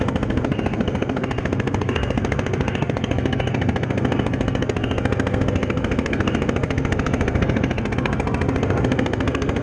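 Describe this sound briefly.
Motorboat engine running steadily and close, a fast even chugging.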